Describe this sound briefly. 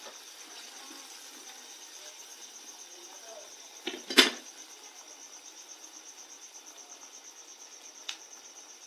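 Crickets trilling steadily in a high, continuous, fast-pulsing chirr, over the faint sizzle of pork curry frying in a steel pan on a wood fire.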